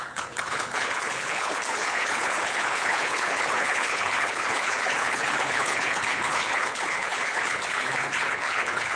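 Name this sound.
audience applause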